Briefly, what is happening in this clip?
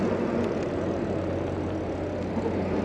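Steady city traffic and road noise heard from a moving e-bike, with a low steady hum running through it.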